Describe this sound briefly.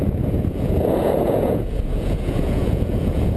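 Airflow buffeting the camera microphone in paraglider flight.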